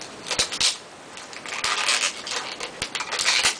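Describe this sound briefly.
Hands working a small red scale model of a 1967 Chevelle SS: scattered sharp clicks, snaps and taps of small plastic and metal parts, with short stretches of rustling.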